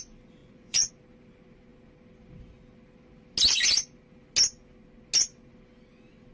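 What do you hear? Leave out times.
Lovebirds (Agapornis) calling in sharp, high-pitched chirps.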